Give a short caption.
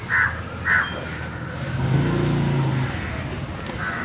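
A bird calling.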